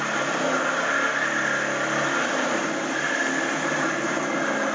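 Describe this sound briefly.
Handheld cordless power tool cutting steel tubing.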